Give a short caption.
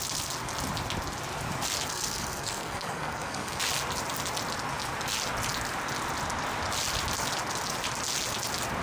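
Water spraying from a hose-fed Unger brush head on an extension pole onto a fabric awning, a steady hiss with frequent short splashes and patters as the water rinses the cleaner off the awning.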